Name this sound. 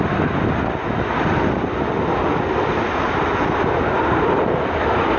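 jet airliner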